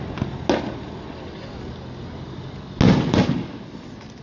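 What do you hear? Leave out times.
Aerial fireworks going off: a rapid, irregular string of sharp bangs and crackling reports.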